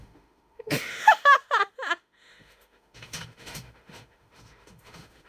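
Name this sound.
dog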